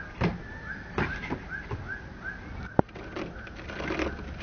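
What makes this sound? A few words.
bird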